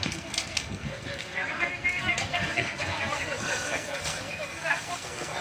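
A house fire burning with crackling and popping, with people's voices calling out over it.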